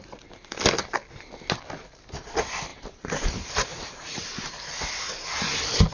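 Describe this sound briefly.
Box cutter slitting the packing tape on a large cardboard box, in several long stretches of tearing and scraping, with knocks and rustles of cardboard as the flaps are pulled open.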